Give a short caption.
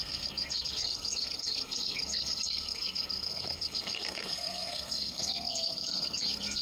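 A steady, high, rapidly pulsing insect trill.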